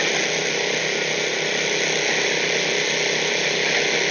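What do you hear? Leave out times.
Hyundai Robex 215L crawler excavator's diesel engine running steadily under work, with metallic rattling and clanking from the machine as it travels and digs.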